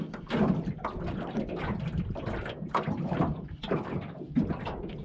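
Choppy water slapping against a small aluminium boat's hull, with an irregular run of knocks and rattles.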